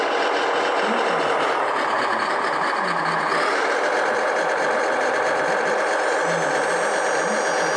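Electric motors, gearboxes and hydraulic pumps of radio-controlled model construction trucks whirring steadily, with a slight shift in pitch about three and a half seconds in.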